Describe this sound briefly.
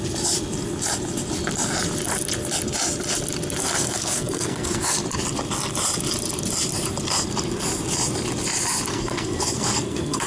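Cocker spaniel puppies suckling at their mother's teats.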